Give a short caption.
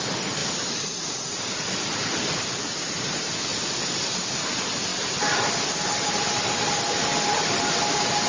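Steady hiss of a robotic spray-painting booth, from the spray guns and the booth's air flow.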